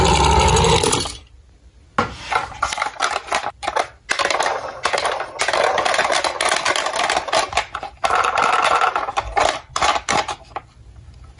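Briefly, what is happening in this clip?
Toy ambulances rolling and being handled.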